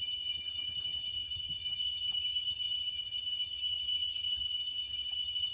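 Forest insects calling in a steady chorus: several high, unbroken ringing tones held together without a break.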